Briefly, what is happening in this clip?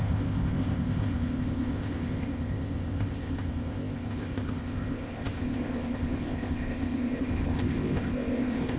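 Freight train of covered grain hopper cars rolling past close by.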